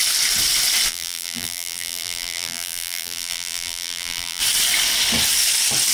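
Eggplant pieces sizzling in hot oil in a frying pan, with a steady hiss. A wooden spatula scrapes through them against the pan several times as they are stirred.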